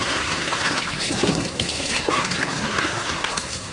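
Water running from a garden hose and splashing into a plastic basin and over a puppy being washed, with a steady rush broken by irregular splashes.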